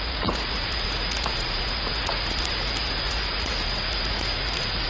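Footsteps walking away, about one step every three-quarters of a second: the first step is sharp and the following ones grow fainter until they are lost in a steady background hiss.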